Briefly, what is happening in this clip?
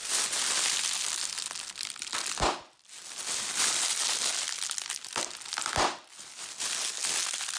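Plastic air-pillow packing crinkling and rustling as it is pulled out of a shipping box and crushed by hand, with four sharp cracks spread through it.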